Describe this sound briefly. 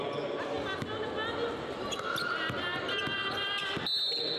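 A basketball bouncing on a hardwood gym floor as it is dribbled and checked, with people's voices talking over it in the echoing hall.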